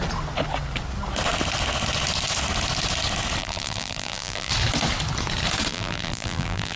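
Airsoft gun firing a long full-auto burst, a fast even run of sharp clicks, starting about one and a half seconds in and lasting about three and a half seconds, followed by a few scattered single shots.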